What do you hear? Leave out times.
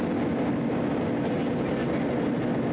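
Jet engine and airflow noise inside the cabin of an Allegiant Air Airbus A320-family airliner climbing out after takeoff: a loud, steady rushing drone with a constant low hum beneath it.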